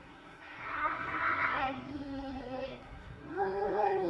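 Young girls' voices singing a long drawn-out note that slides down in pitch, then starting a second held note near the end.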